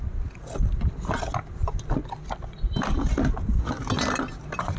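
Hand work on a disassembled STIHL 651 chainsaw during a cylinder replacement: irregular clicks and light knocks of metal parts and tools being handled.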